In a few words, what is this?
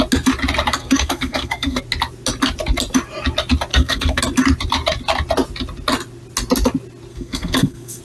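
computer keyboard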